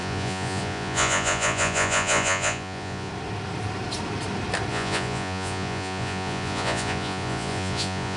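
Mascarpone being scraped and knocked out of its plastic tub into a stainless-steel mixing bowl: a quick run of about ten light clicking strokes about a second in, then a few single clicks, over a steady mechanical hum.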